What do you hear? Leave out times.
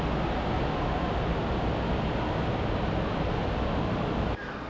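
Steady echoing din of an indoor water park hall: rushing water from the slides and pools with faint distant voices.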